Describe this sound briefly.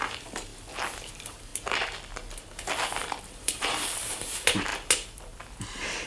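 Two clay beer mugs knocked together in a toast.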